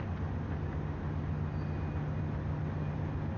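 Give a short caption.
Siemens ALC-42 Charger diesel-electric locomotive, with its Cummins QSK95 engine, hauling a passenger train and heard from a distance.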